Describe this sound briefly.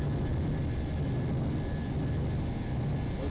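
Airbus A320-family airliner heard from inside the cockpit on takeoff and initial climb: the jet engines run steadily at takeoff thrust under a loud, continuous low rumble and rush of air.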